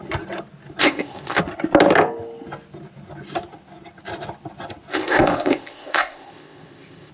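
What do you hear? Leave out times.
Handling noise as a Peerless loudspeaker is worked loose and lifted off a wooden amp baffle: scattered knocks, clicks and scrapes of the metal frame against wood and screws.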